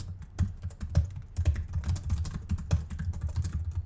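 Typing on a computer keyboard: a run of irregular keystrokes, about three or four a second.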